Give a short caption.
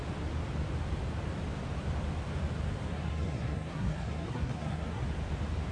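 Steady roar of rushing whitewater, deepest in the low range, with no breaks or single events.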